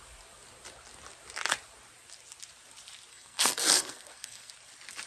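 Pieces of trap wax being broken up and put into the dye pot: two short rough noises about two seconds apart, the second louder and longer.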